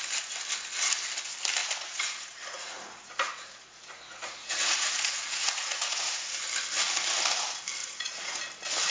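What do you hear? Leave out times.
Dry biscuits being crushed and broken up by gloved hands in a glass bowl: irregular bursts of crunching and crackling, with short quieter pauses between handfuls.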